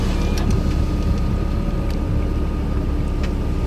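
Supercharged Toyota Land Cruiser FZJ80's straight-six idling steadily while stopped, heard from inside the cab, with a faint steady whine and a few light clicks.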